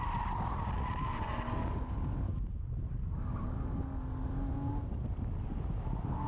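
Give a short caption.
2015 Porsche Cayman S's 3.4-litre flat-six driven hard, its revs climbing and dropping back again and again. Tyres squeal in the corners several times.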